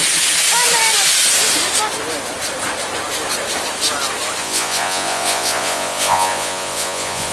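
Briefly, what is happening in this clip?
Polish Slask class 0-8-0T steam tank locomotive letting off steam in a loud hiss.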